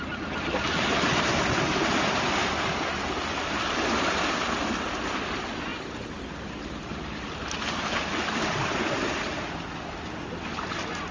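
Sea waves washing against the shore: one wash builds about a second in and slowly fades, and a second one swells around eight seconds in.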